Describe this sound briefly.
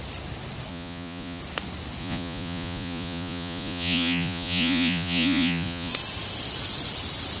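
Dry-mist nozzles spraying with a steady hiss that thickens into a continuous wash of spray noise.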